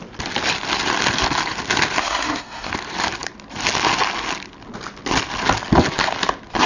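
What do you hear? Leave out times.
Plastic wrapping crinkling and tearing as a sealed box of trading cards and its wrapped packs are opened by hand, in irregular bursts with short pauses and a few sharp clicks.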